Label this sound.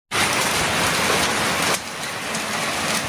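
rain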